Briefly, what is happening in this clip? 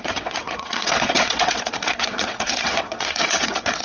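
Hard plastic parts of a Jet Garuda transforming robot toy clicking and clattering as they are handled and fitted together, in quick irregular clicks with a couple of sharper knocks.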